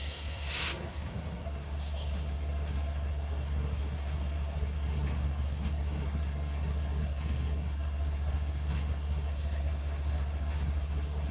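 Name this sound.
diesel locomotive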